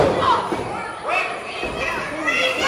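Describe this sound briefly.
A wrestler's body hitting the wrestling ring mat.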